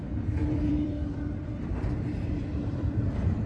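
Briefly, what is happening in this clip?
Double-stack container well cars of an intermodal freight train rolling past: steady wheel-on-rail rolling noise with light clacking, and a low steady hum that fades in and out.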